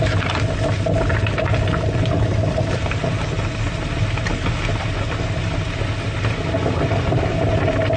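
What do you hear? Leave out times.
Pot of instant noodles and sausages boiling on the hob under a steady hum.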